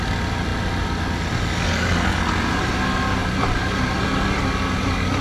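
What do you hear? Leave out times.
Can-Am Outlander ATV engine running steadily while being ridden along a dirt trail, its revs holding fairly even.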